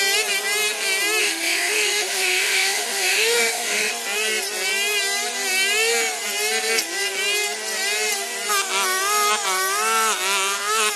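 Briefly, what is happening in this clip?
Two petrol brush cutters running together, their engines' pitch rising and falling over and over as the operators work the cutting heads through tall, thick grass.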